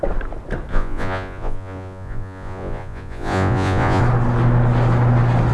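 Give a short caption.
Footsteps and small knocks.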